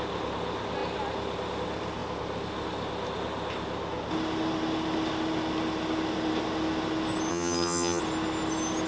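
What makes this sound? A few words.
aircraft hum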